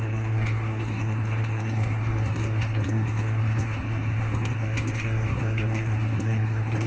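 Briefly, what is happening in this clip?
Steady rain.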